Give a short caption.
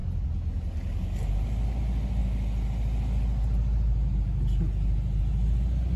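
Steady low rumble of a vehicle's engine and road noise heard from inside the cabin while it moves slowly in traffic.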